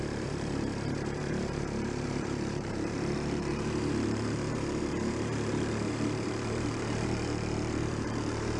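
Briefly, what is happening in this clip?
1937 Sears Waterwitch 2.5 hp two-stroke outboard motor running steadily under way, with the wash of its propeller wake behind the boat.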